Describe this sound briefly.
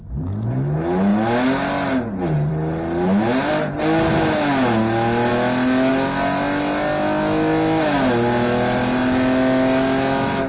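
BMW E46 engine revving hard at full throttle, heard from inside the cabin.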